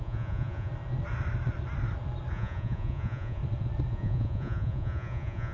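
A bird giving a run of about eight short, harsh, cawing calls in two groups, one call about every half second, over a steady low rumble.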